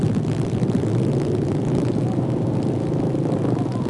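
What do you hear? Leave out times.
Steady drone of many vehicle engines running together as a pack of attacking cars circles.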